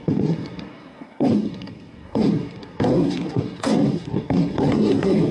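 Rifle shots from F-Class competitors firing on a long-range line: about nine sharp reports at irregular intervals, some close together, each trailing off in a rolling echo.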